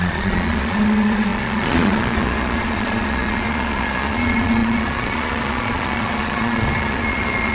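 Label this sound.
roll-off truck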